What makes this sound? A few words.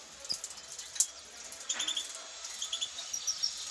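goldfinch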